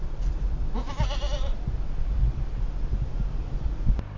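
A single quavering bleat from a farm animal about a second in, over a heavy low rumble. Near the end a sharp click, then a steady low hum begins.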